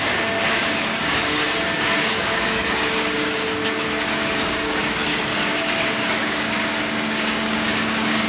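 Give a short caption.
Horizontal hydraulic baler running: a loud, steady machinery din with a constant hum from its hydraulic pump motor.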